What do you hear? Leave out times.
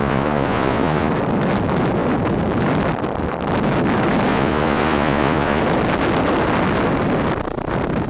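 Loud, steady rushing of wind on the microphone together with a toboggan sliding fast over packed snow.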